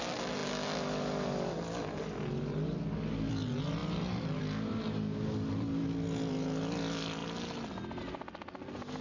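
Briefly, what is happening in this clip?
Twin-turbo off-road race truck engine running hard, revving and accelerating, its pitch climbing and falling again and again.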